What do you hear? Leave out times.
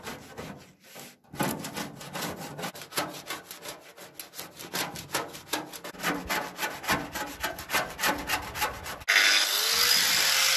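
Hand scraper scraping flaking paint off a tractor's sheet-metal body panel in quick repeated strokes.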